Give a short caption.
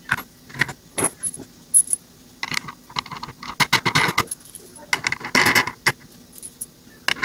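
Small wooden spacer blocks clacking onto the threaded steel rods of a bowl glue-up press, and steel washers and wing nuts clinking as they are dropped on and threaded down: many small, irregular clicks and taps.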